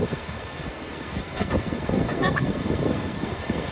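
Small waves breaking and washing up a sandy beach, a steady surging rush, with wind buffeting the microphone. Two faint short sounds come through about a second and a half and two and a half seconds in.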